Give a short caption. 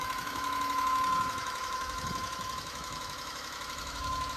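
1993 Suzuki Carry DD51T mini truck's small three-cylinder engine idling steadily, with a steady high whine over the running.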